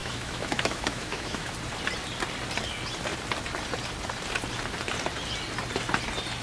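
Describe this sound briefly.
Steady rain falling, with scattered individual drops ticking sharply close by.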